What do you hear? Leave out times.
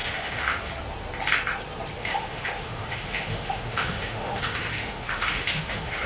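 Heavy rain falling steadily, with irregular splashing drips of water close by.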